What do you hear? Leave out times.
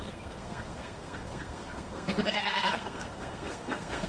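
Goat bleating repeatedly.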